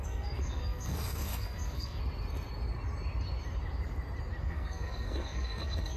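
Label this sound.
birds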